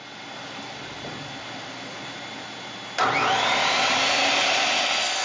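A vertical panel saw's motor switches on about halfway through, its whine rising quickly as it spins up, then running at full speed over a steady background hum.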